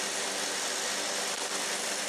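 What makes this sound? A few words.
catcher's mitt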